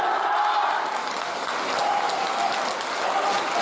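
Audience applauding steadily, with some voices over the clapping.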